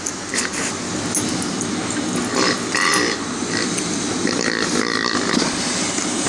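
Multipet rubber toy pig grunting as a dog chews and squeezes it: several short oinks, the loudest a little over two and a half seconds in.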